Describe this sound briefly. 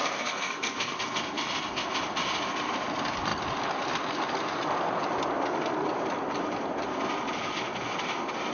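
7¼-inch gauge American-style miniature steam locomotive running along its track: a steady rushing of the running engine and wheels with rapid clicking throughout.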